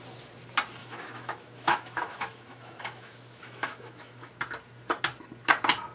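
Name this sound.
carpet binding machine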